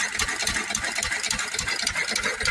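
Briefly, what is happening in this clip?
Single-cylinder stationary diesel engine running a belt-driven irrigation water pump, a steady rapid chugging of its firing strokes.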